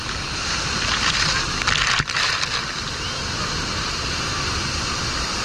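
Steady roar of Bridal Veil Falls at Niagara, its rushing water and blowing spray mixed with wind buffeting the microphone. The rush dips for a moment a little over one and a half seconds in.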